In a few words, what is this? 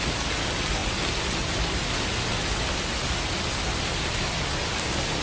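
rain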